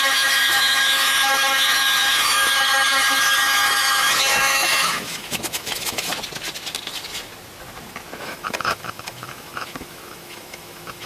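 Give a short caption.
Electric manicure drill running with a steady high whine as its bit works along the cuticle of a gel nail.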